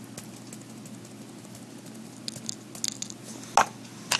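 Sharp clicks from handling the plastic cap of a fish-food container: one loud click just under four seconds in, then a few quick ones near the end, over a faint steady hum.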